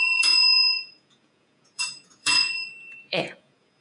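Chrome desk service bell struck repeatedly. The first ding rings for about half a second, then two lighter dings follow about two seconds in.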